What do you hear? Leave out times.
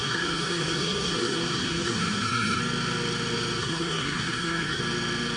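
Scag zero-turn riding mower's engine running steadily, with a level, unchanging drone.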